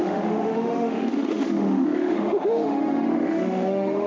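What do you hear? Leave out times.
Lamborghini Huracán V10 engines revving and accelerating as the cars pull away one after another, with the engine pitch rising and falling in several overlapping glides.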